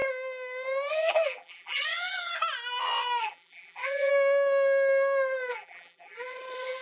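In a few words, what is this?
baby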